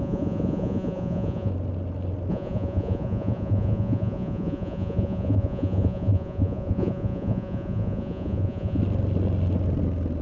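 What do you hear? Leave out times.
2019 Triumph Street Scrambler's 900 cc parallel-twin exhaust at a steady cruise.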